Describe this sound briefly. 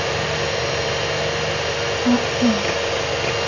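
Electric hand mixer whipping cream in a glass bowl.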